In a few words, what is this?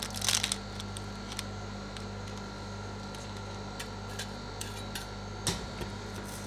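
wrapper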